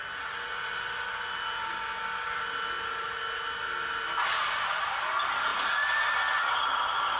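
Sound decoder in an N scale SC-44 Charger model playing the locomotive's diesel startup sound through its small onboard speaker. A steady hum grows louder, and a rising whine about four and a half seconds in marks the engine spinning up as track power is first applied.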